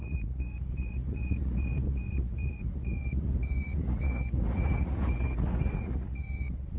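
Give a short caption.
Paraglider variometer beeping in short, quick repeated tones over wind rushing on the microphone, the sign of climbing in lift.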